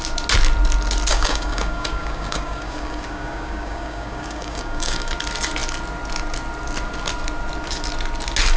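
Foil wrapper of a 2017 Panini Phoenix football card pack crinkling and tearing as it is opened by hand. Sharp crackles come about half a second in and twice near the end, the last two the loudest, with softer rustling between.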